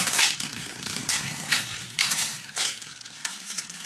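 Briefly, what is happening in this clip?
Metal Beyblade spinning tops clattering and clinking as they knock into each other and against a plastic tray, in irregular sharp hits.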